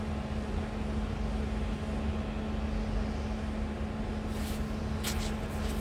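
Wrightbus Gemini 3 double-decker bus idling: a steady low drone with a constant hum, and a few light clicks near the end.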